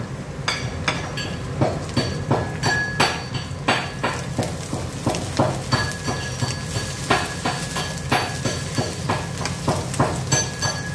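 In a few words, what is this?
stir-frying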